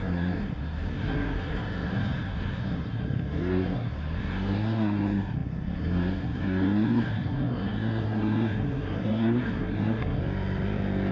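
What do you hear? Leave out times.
Snowmobile engine running hard under throttle, its pitch rising and falling again and again as the throttle is worked.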